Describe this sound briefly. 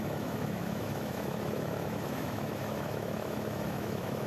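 Boeing B-17 Flying Fortress's number 1 engine, a Wright R-1820 Cyclone nine-cylinder radial, running steadily on the ground with its propeller turning.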